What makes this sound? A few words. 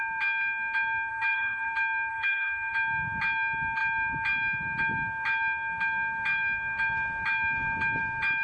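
crossing bell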